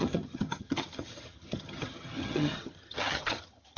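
Handling noises from a plunge saw and its box contents being picked up and set down on a bench: a run of knocks and clunks, a scraping rustle in the first half, and a louder clatter about three seconds in.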